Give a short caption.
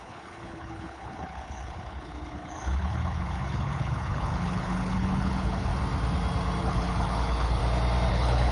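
Diesel railcar engine running steadily at idle.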